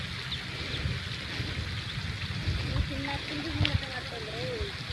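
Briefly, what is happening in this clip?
Low, steady wind rumble on a phone microphone outdoors, with faint, distant voices that cannot be made out, mostly in the later part.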